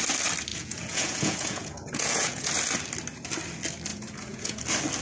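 Plastic instant-noodle packets and a plastic rice bag crinkling and rustling as they are handled and packed into a plastic bucket, irregular, with a louder burst a little after one and a half seconds in.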